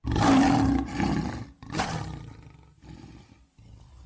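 Lion roaring: a loud roar starts about a quarter second in, a second shorter roar follows at about two seconds, then it trails off into a quieter low rumble.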